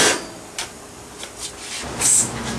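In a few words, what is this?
welding and hammering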